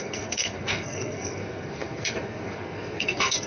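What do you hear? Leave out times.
Scattered clicks, clinks and short rattles of kitchen things: a glass spice grinder, utensils and a ceramic bowl, while food is seasoned.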